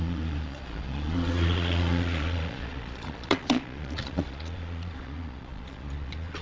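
Hand tools and gear clicking and knocking as they are put away in a work van, with a few sharp clicks about three to four seconds in. Under them runs a steady low vehicle rumble that swells about a half to two and a half seconds in.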